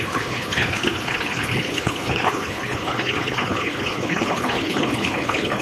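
Tap water running through the inlet hose into the tub of an Artel TG-100 FP twin-tub washing machine, filling it with a steady, even rush.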